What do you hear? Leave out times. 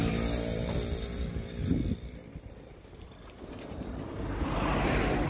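Passing road traffic with motorcycles.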